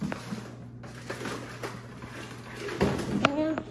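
Light knocks and rustling from handling inside a cabinet, over a steady low hum, with a short voice sound about three seconds in.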